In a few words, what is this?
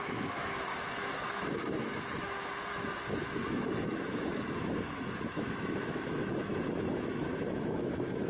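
tractor engine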